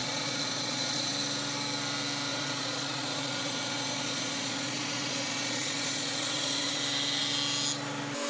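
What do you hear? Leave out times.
Table saw running with a dado blade stack, cutting a rabbet along the edge of oak picture-frame pieces.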